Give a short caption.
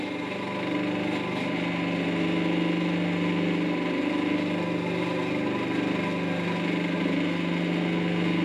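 Parkside PBS 350 A1 benchtop bandsaw switched on with a click.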